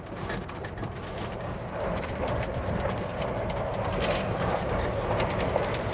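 Golf cart being driven over rough farm ground: a steady running hum with frequent small rattles and knocks.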